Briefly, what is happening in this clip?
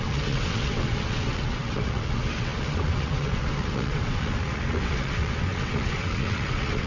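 Heavy rain and hail pelting a moving car's roof and windshield, heard from inside the cabin over steady tyre and road noise at highway speed. The noise is dense and unbroken.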